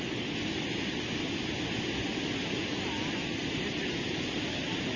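Steady rushing noise of a flooded, fast-flowing river churning through rapids.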